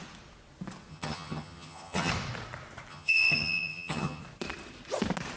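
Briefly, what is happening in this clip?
Badminton court shoes pounding and skidding on a sports hall floor during quick footwork and lunges: a string of landing thuds and steps that echo in the large hall.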